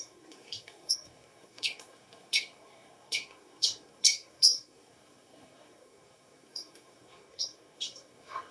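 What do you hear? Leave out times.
Pet parrot chirping: a string of short, sharp, high-pitched chirps at irregular intervals.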